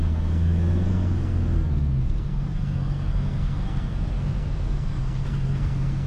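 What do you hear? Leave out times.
Toyota Hilux Vigo's engine heard from inside the cabin while driving.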